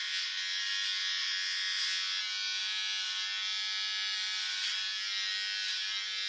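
Panasonic ER1411 electric hair clipper running with a steady buzz as it trims hair at the back of the neck.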